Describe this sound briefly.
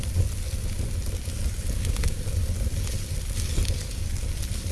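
Wood fire burning in a fireplace: a steady low rumble and hiss of the flames, with scattered sharp crackles and pops from the burning logs.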